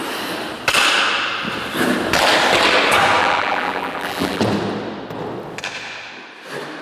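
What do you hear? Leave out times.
Ice hockey goalie at work: pucks knocking off the goalie's stick and pads, and skate blades scraping and spraying the ice as he pushes across the crease and stops.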